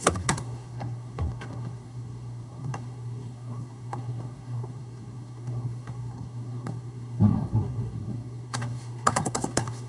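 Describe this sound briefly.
Typing on a computer keyboard: scattered keystrokes with a couple of quick runs of clicks, over a steady low hum.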